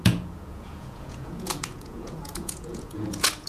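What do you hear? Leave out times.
A raw egg being cracked by hand into a glass bowl: a scatter of sharp taps and crunches of breaking eggshell.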